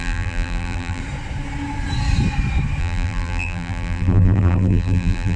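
Intermodal freight train's container flat wagons rolling past close by, with a steady rumble of wheels on the rails. A faint high wheel squeal comes about two seconds in, and a louder rattle about four seconds in.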